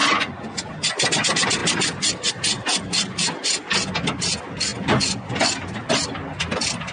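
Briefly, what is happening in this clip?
Steel tie-down chains rattling and scraping over a trailer deck.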